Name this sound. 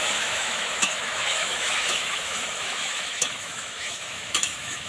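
frying food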